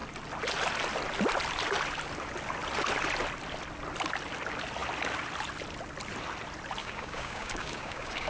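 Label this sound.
sea waves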